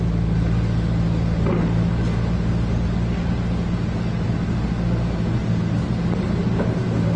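A steady low machine hum, with a brief short sound just under two seconds in.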